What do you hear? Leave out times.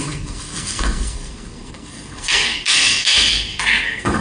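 Barefoot stick-grappling sparring on foam puzzle mats: irregular scuffling of feet and bodies, thuds as bodies hit the mats in takedowns, and light taps.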